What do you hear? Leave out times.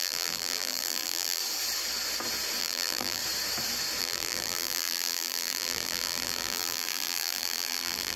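Band saw running steadily with a constant high hiss as a wooden block is fed by hand through its blade.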